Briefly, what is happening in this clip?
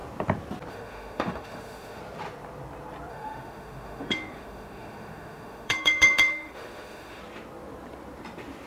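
Kitchen prep clatter: scattered knocks and clinks of a glass mixing bowl, utensils and ceramic dishes on a wooden table.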